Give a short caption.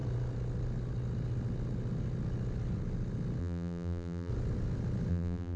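Kitfox light aircraft's Rotax engine and propeller running steadily at low power while taxiing on a grass strip: an even drone with a low hum.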